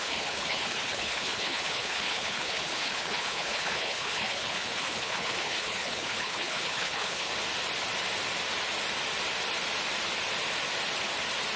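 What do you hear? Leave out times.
Heavy tropical downpour: a steady, loud hiss of rain.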